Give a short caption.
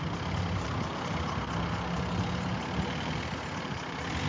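Steady low engine hum of a motor vehicle idling, over street background noise.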